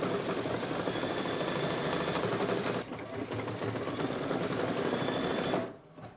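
Brother Luminaire embroidery machine stitching at speed with a fast, steady needle clatter. It dips briefly about three seconds in, runs on, then stops shortly before the end.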